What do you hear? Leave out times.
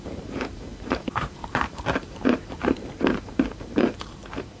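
Close-miked chewing of dry crushed chalk.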